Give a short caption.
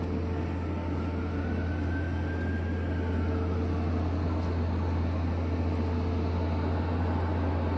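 A steady, loud, low mechanical hum with a couple of steady tones over street noise.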